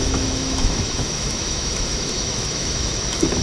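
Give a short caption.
Steady high insect chorus from the lakeside woods over a low rumble of wind and handling noise.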